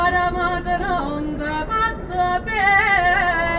Matilde Politti Simona di Gregorio anctichi canti femminili siciliani (EDIROL R-09hr)